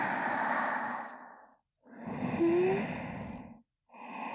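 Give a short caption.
A woman breathing slowly and audibly close to a binaural dummy-head microphone. There are four long breaths or sighs with short pauses between them, and a soft hum of voice in the later ones.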